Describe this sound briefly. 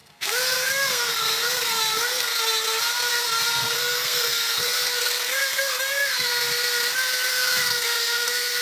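Electric angle grinder with a buffing wheel charged with green polishing compound, polishing a metal bumper tube.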